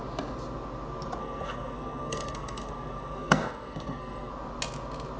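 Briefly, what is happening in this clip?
Metal multitool blade prying and scraping at a solar panel glued into a solar post-light cap: scattered clicks, taps and scrapes.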